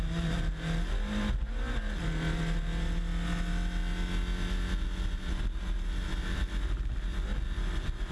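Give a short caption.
Race car engine pulling hard uphill.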